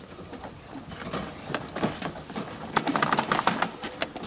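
A metal wire dog cage rattling and knocking as it is shoved into a car's cargo area with a dog inside, with a quick run of clattering knocks about three seconds in.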